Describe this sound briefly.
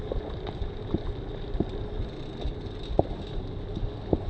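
Mountain bike ridden slowly along a street: steady rolling and wind noise on the microphone, with scattered small clicks and knocks from the bike.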